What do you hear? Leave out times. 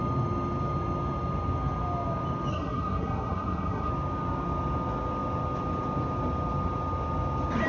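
JR West 227 series electric train at low speed.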